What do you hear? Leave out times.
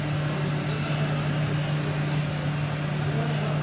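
Steady low engine idling hum, typical of the diesel sound modules fitted to scale RC trucks. It runs without change or revving.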